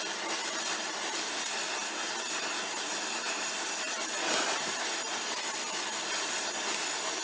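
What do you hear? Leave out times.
Gas torch flame hissing steadily as it heats steel horseshoes.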